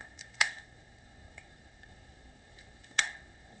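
A few short, sharp clicks and taps, two of them louder, about half a second in and about three seconds in, from handling a hot glue gun and pressing a glued object down onto the floor of a wooden mold box.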